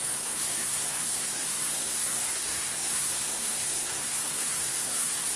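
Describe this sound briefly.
Waterfall: a steady rush of falling water with a strong hiss, unchanging throughout.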